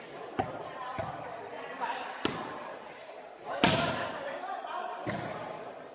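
A volleyball struck by players' hands and forearms several times in a rally, sharp slaps about a second or so apart with the loudest about three and a half seconds in, over the steady chatter of spectators' voices.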